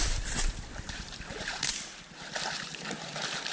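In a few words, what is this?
gunshot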